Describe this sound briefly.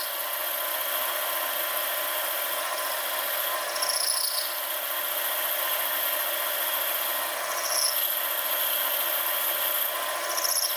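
Sieg SX2P mini mill spindle running steadily at about 870 rpm with a boring tool on fine feed opening the large hole of a steam-engine eccentric strap.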